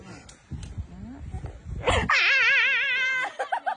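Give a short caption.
A person's voice in sharp, cough-like bursts of laughter.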